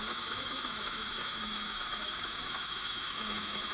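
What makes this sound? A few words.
hiss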